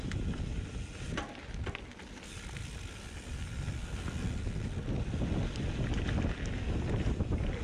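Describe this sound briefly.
Heavy wind rush buffeting the microphone at speed.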